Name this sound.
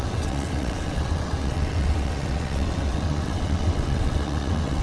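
car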